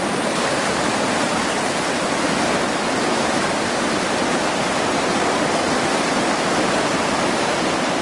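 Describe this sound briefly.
Rushing floodwater of a river swollen with spring snowmelt: a steady noise of fast-flowing water.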